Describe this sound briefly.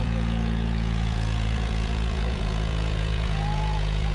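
Swaraj 855 tractor's three-cylinder diesel engine running steadily and loud while the tractor spins on its rear wheels with its front lifted.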